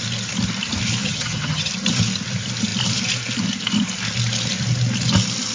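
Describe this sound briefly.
Kitchen sink faucet running steadily, its stream falling on a shampooed head of hair and into the sink as hands rinse out the lather.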